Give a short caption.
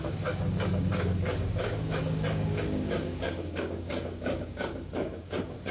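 Scissors cutting through suit-lining fabric.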